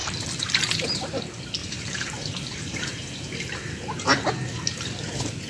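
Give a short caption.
Domestic ducks dabbling with their bills in shallow water, making faint dribbling and dripping sounds and small splashes, with occasional quiet duck calls.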